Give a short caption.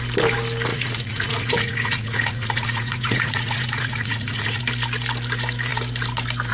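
Tap water running into a stainless-steel bowl and splashing as chopped oxtail is rinsed by hand, washing off lime.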